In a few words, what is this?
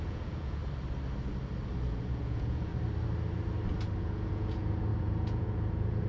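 boat engine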